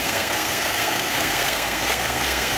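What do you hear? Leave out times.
Street fountain's four vertical jets gushing up and splashing down into a shallow basin.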